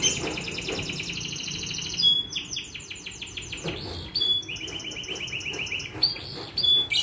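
Young domestic canary singing continuously: fast rolling trills that change to a new phrase every second or two, broken by a few sharp, loud single notes.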